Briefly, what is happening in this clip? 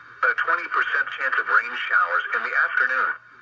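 Speech from a weather radio's loudspeaker: a National Weather Service broadcast voice talking in phrases with short pauses, thin and narrow-band.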